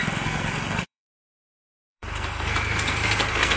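Outdoor street background noise with a steady low rumble. It cuts to dead silence for about a second, a second in, then resumes.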